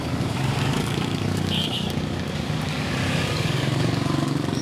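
Motorbike engine running close by, a steady low rumble that grows louder about four seconds in.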